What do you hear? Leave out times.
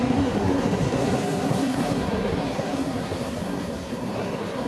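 Freight train of covered hopper cars rolling steadily past below, its wheels running continuously on the rails.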